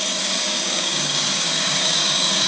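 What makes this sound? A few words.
wood lathe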